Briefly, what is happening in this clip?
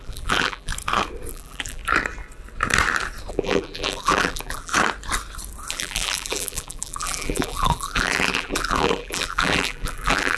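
A person biting and chewing crunchy clay.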